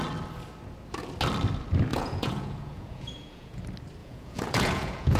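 Squash ball being struck by rackets and hitting the walls of a glass court during a rally: a series of sharp, irregular knocks, the loudest two near the end.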